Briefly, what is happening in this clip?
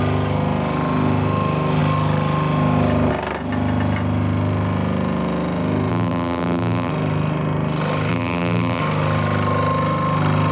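Electric scroll saw running steadily, its thin blade stroking up and down as it cuts through a wooden board along a marked line.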